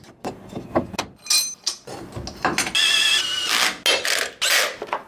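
Metal engine parts being handled and fitted together as a single-cylinder motorcycle engine's cylinder goes on over its piston. There is a quick series of clicks and metallic knocks, with a longer scraping, sliding metal sound about three seconds in.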